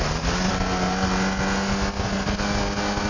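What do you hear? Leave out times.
1999 Honda Civic's engine accelerating hard.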